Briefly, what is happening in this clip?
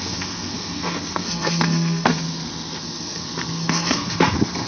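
Boxing gloves landing during sparring.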